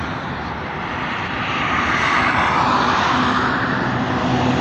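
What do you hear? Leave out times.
Highway traffic passing close by, trucks and cars: tyre and diesel engine noise swells as each vehicle nears and fades as it goes.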